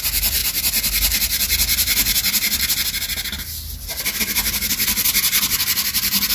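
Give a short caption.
Wax crayon shading on paper: faint, rapid back-and-forth scribbling strokes in two spells.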